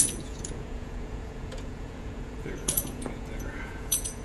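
Short steel rods clinking against each other as they are picked up and set down on a desk: three sharp clinks, one right at the start, one about three seconds in and one near the end.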